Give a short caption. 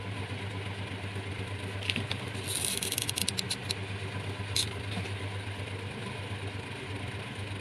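Metallic tinsel trim crinkling and rustling in the fingers as it is pressed along a skewer edge, in two short crackly spells with scattered light clicks, over a steady low hum.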